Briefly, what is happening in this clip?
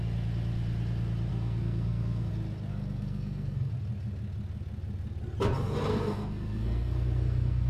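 A Jeep Cherokee XJ's engine running at low, steady revs as it crawls over steep slickrock.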